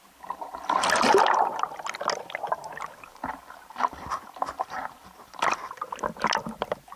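Sea water splashing and sloshing as a spearfisher in a wetsuit slides off the rocks into shallow water, the biggest splash about half a second in. Smaller irregular splashes and gurgles follow as the microphone dips in and out of the surface and goes under.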